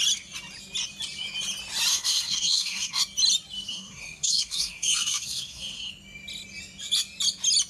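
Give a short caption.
A flock of rainbow lorikeets and other lories calling without pause as they feed.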